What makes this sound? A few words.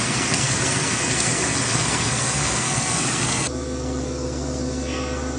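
machine hum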